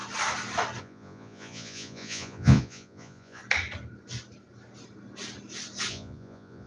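Silicone baking mat being handled and smoothed flat on a kitchen counter by gloved hands: rubbing and rustling noises, with one dull thump about two and a half seconds in and a sharper click about a second later.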